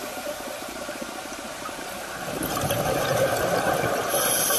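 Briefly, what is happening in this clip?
Scuba regulator breathing underwater: hissing inhalations and bubbling exhalations, a few slow breaths.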